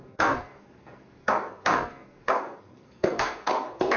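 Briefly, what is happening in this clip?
A slow clap by a small group of men.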